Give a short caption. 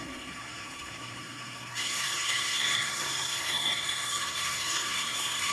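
Bandsaw starting up and running.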